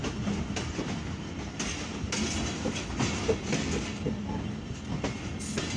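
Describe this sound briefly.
Passenger train coaches running along the track, heard from the coach doorway: a steady rumble of wheels on rails with irregular clicks and clacks as the wheels pass over rail joints.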